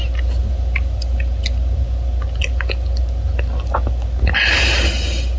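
Small curly-coated dog asleep, breathing: faint mouth clicks, then a long breathy sigh about four and a half seconds in, and a thin whistling breath near the end.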